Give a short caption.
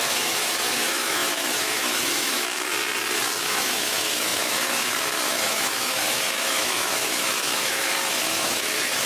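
BTC50 table-top Tesla coil firing continuously.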